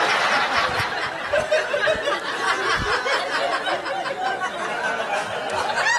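Audience laughing, strongest at the start and tapering off to scattered chuckles.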